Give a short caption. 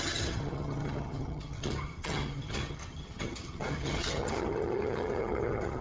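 Glass entrance doors being pushed open by their push bars.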